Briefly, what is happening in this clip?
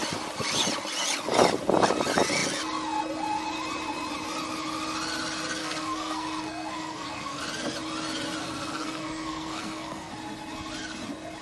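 Radio-controlled toy truck's small electric motor and gears whining over a steady hum, the whine's pitch wandering up and down as the throttle changes.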